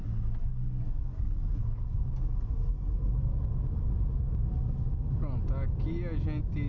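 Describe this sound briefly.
Interior driving noise of a Ford Focus 2.0 with a four-cylinder engine, heard from inside the cabin while it cruises along a road: engine and tyre noise as a loud, steady low rumble.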